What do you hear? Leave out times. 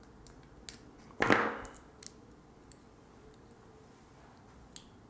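Small clicks and taps of LED leads being bent by hand on a tail-light circuit board.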